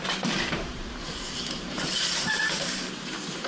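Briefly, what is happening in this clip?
Plastic Hot Wheels toy track pieces clicking and clattering as they are handled and fitted together on a hard tabletop.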